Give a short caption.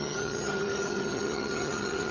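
CNC router's 9 kW air-cooled spindle running at speed with a steady hum while it routes an MDF panel, along with the general machine noise.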